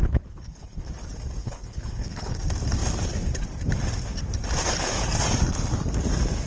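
Wind buffeting the microphone of a skier going downhill, over the hiss and scrape of skis on packed snow. A couple of knocks near the start, and a louder stretch of scraping about four and a half seconds in.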